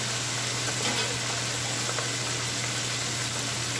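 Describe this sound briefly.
Thin-cut chicken breast deep-frying in an electric deep fryer: a steady sizzle of bubbling oil over a low hum.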